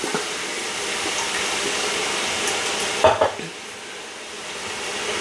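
Tomato sauce sizzling as it is poured from a can into the hot stainless steel inner pot of an Instant Pot just switched off from sauté. A single knock comes a little past three seconds in, and the sizzle is softer for a moment after it.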